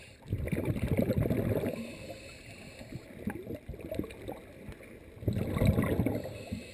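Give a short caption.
Scuba regulator exhaust bubbles heard underwater.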